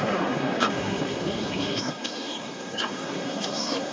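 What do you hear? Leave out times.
Surf breaking steadily on the beach while a flock of gulls calls over it, with many short, bending cries scattered through.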